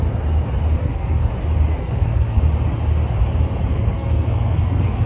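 Crickets chirring in a steady high trill, over a low rumble.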